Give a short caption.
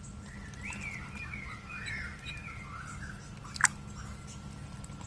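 Muscovy ducklings peeping softly in three short flurries of cheeps.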